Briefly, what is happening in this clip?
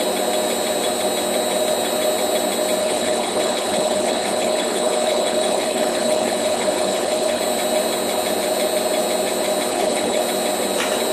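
Gear-hobbing setup on a Rivett 608 lathe running steadily: the spinning hob cutting teeth in a small gear blank, with a hum from the drive.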